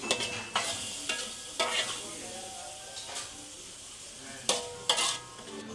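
Long-handled metal spoon scraping and knocking against a wok as cooked octopus in sauce is scooped onto a plate, about eight sharp strikes, some ringing briefly, over a low sizzle from the pan.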